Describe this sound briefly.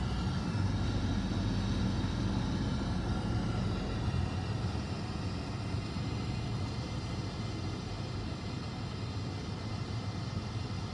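Steady road noise inside a moving car: a low engine hum under tyre noise.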